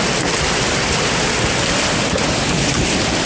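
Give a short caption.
Steady rush of whitewater from the Niagara River's Whirlpool Rapids, with scattered sharp clicks and taps.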